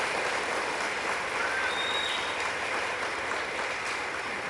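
Audience applauding, a steady clapping that slowly fades toward the end.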